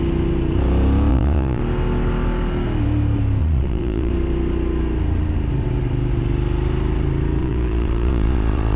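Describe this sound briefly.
Benelli 752S parallel-twin motorcycle engine heard from on board while riding, its pitch climbing and falling several times as the rider works the throttle and gears.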